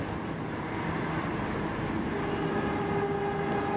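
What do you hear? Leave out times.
A passenger train's coaches rolling past on the rails with a steady rumble.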